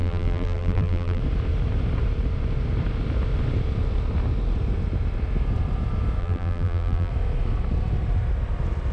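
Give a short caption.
Motorcycle engine running at a steady cruising pitch while riding, under a heavy, constant rumble of wind on the microphone.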